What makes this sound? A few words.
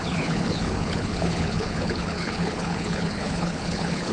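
rubber chicken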